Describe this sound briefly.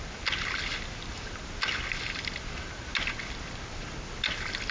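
Hatchet chopping a hole in thin ice.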